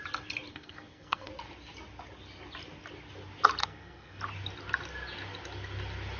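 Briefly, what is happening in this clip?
Blended water-apple juice poured in a thin stream into a glass tumbler.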